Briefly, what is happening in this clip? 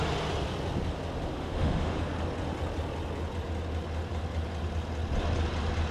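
2016 Chevrolet 2500 HD pickup's engine idling steadily, heard from the open engine bay as a low, even hum.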